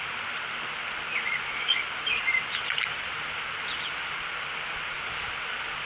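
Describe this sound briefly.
Steady insect chorus.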